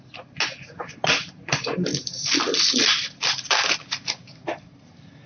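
Trading cards being handled by hand: a string of short clicks and rustling slides as cards are flipped through, sorted and set down, busiest in the middle.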